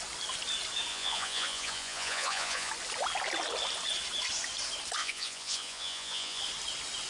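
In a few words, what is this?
water splashing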